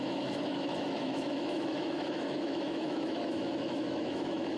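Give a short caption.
Electric blender running steadily at speed, blending M150 energy drink with ice into a slush.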